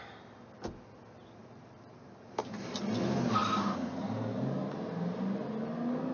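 Two sharp knocks, the second like a car door being shut, then a car engine runs louder from about two and a half seconds in as the car moves off.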